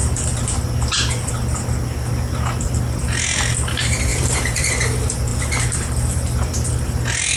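Wild monk and nanday parakeets calling: two harsh, drawn-out squawks, about three and a half and seven and a half seconds in, with short chirps between them, over a low steady rumble.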